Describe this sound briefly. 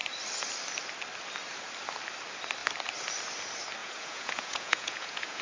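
Light rain falling on open water, a faint steady patter with scattered sharp drop ticks.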